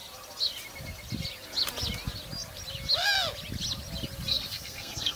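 Morning birdsong: many small birds chirping and twittering in quick short notes, with one louder, arched call rising and falling about halfway through. Irregular low rumbling sits underneath.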